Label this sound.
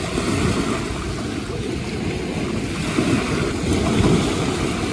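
ocean waves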